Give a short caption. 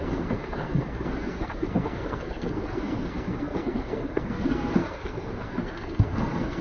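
Kayak paddling on a river: water splashing and swishing with the strokes, broken by a few sharp knocks.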